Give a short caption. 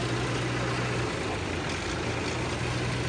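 A heavy engine idling steadily: a constant low hum over a thick hiss of noise.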